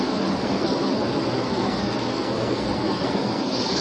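Steady, even background hiss of room noise with no speech, and a faint, brief higher hiss near the end.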